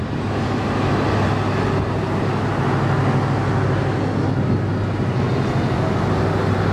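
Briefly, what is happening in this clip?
Steady motor-vehicle traffic noise with a continuous low engine hum, no single event standing out.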